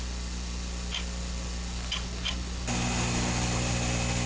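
Quartz analog clock ticking about once a second over a faint steady hum. About three seconds in, the ticking stops and a louder steady hum takes over.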